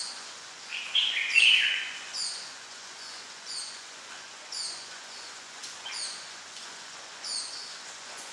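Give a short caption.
Red-whiskered bulbul singing.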